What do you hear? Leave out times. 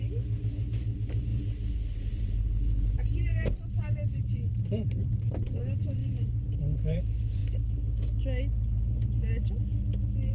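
A car's engine and road noise heard from inside the cabin during a slow drive, a steady low drone. Low voices come through now and then.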